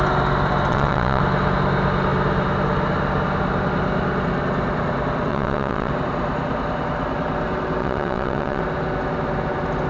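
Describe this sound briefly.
Tractor engine running steadily, driving through its PTO shaft a Star 200 truck engine converted into an air compressor, its pistons chugging at an even fast beat.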